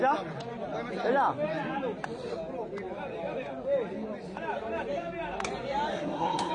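A crowd of spectators chattering and calling out, many voices overlapping. Two sharp knocks come about five and a half and six and a half seconds in.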